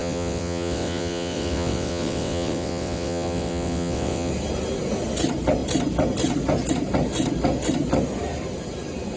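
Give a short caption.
PCB depaneling machine and its conveyors running with a steady mechanical hum and hiss.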